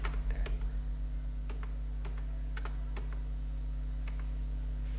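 Computer keyboard keys being typed: a quick run of keystrokes in the first second, then single keystrokes spaced out over the next few seconds, over a steady low hum.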